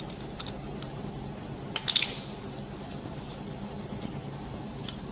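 Plastic centrifuge tube and its screw cap being handled over a glass petri dish: a few faint clicks and a short clatter of quick clicks about one and a half seconds in, over a steady low room hum.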